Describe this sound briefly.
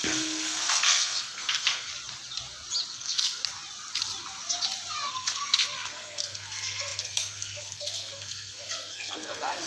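Background voices of adults and children talking and calling, with many scattered short clicks and scuffs.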